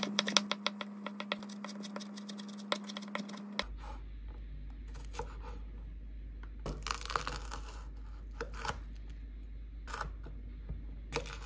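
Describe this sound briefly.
Chef's knife slicing an onion on a wooden cutting board.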